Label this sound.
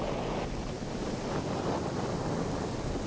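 firework fountain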